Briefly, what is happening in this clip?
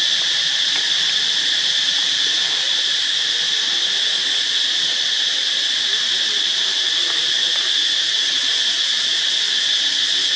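Steady chorus of insects: a continuous high-pitched drone that holds the same level and pitch throughout.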